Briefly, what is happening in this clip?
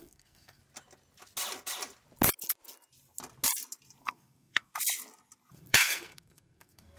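Hand tools and loose metal and plastic parts clicking, scraping and clattering as a rusty motorcycle's body panels are unscrewed and lifted off, with a few sharp knocks.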